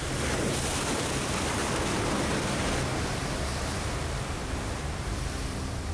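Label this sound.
ocean waves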